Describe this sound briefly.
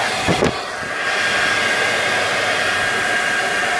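An old handheld hair dryer blowing steadily on wet epoxy resin, with a constant high fan whine.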